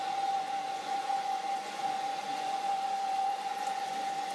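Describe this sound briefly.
Crankshaft grinding machine running, its grinding wheel dressing the journals of a single-cylinder diesel crankshaft while coolant sprays onto the work. There is a steady high whine over a wash of liquid-like noise.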